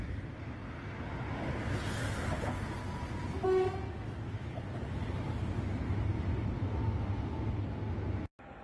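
Electric multiple-unit passenger train rolling across a steel truss railway bridge, a steady rumble of wheels on rail. About three and a half seconds in, a short, loud toot of a train horn sounds once; the sound cuts off suddenly near the end.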